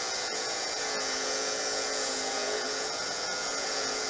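Bench grinder wheel running with a welded stainless steel fitting held against it to polish it: a steady motor hum and grinding noise whose pitch wavers slightly as the part is worked.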